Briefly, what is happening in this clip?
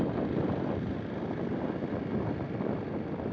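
Wind rumbling over the microphone of a motorcycle riding at speed, mixed with engine and road noise.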